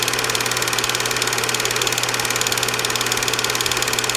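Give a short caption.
Cine film projector running steadily: an even mechanical whir and clatter with a steady hum.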